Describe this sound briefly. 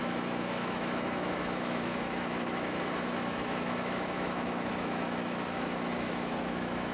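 Wood-Mizer LT40 portable band sawmill running, its band blade cutting along an oak log with the engine under steady load.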